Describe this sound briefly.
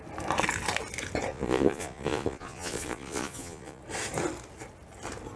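Close-up biting and chewing of crispy fried chicken: the breading crunches and crackles in irregular bursts, with wet chewing in between.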